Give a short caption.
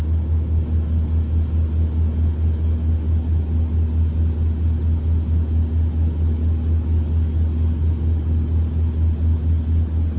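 Wood chipper's engine running steadily at idle, a low rumble with an even, rapid throb.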